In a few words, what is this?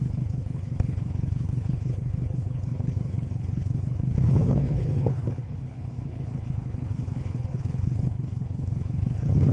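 car exhaust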